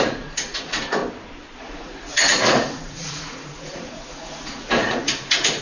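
Fishing rod blanks clattering and knocking against a metal hanging rack as they are hung, in a few separate bursts, the loudest about two and a half seconds in.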